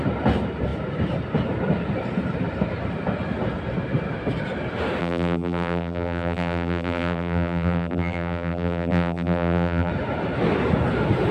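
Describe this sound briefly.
Freight train of tarpaulin-hooded coil wagons rolling past, the wheels clattering over the rail joints in a steady rumble with frequent short clacks.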